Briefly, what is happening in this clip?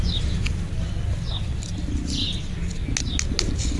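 Wrapped stick lollipops being handled, making irregular sharp clicks, with a quick run of three late on. Birds chirp faintly in the background.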